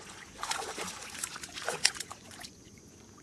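A hooked perch splashing at the water surface, a run of quick splashes about a half to two and a half seconds in, then a single knock at the very end.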